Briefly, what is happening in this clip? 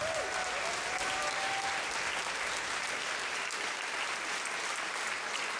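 Concert-hall audience applauding.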